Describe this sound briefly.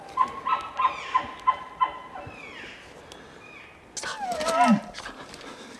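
Elk bugling.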